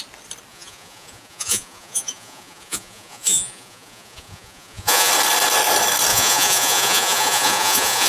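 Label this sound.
arc welder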